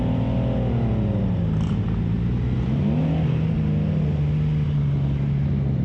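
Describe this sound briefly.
Motorcycle engines running on the road as a steady, loud drone.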